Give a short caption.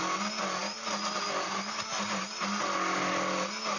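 Handheld electric mixer running in a plastic bowl, beating butter, sugar and egg into a creamy cookie batter.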